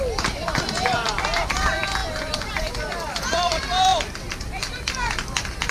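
High-pitched young voices calling and shouting in short bursts, overlapping one another, with scattered sharp clicks and a steady low rumble beneath.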